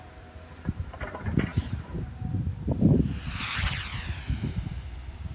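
Wind gusting on the microphone in uneven bursts, with rustling, heaviest in the middle of the stretch. Under it runs a steady low engine rumble from a truck on the dirt road below.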